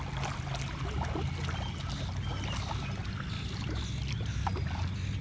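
Kayak paddle blades dipping and splashing faintly in calm water as the kayak is paddled away, over a steady low hum.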